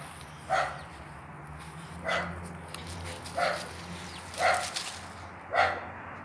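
A dog barking repeatedly, six short barks about a second apart.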